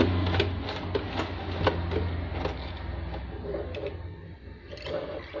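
Small plastic clicks and taps from a JH988 portable mini sewing machine being handled as it is threaded, over a steady low hum that fades out about two and a half seconds in.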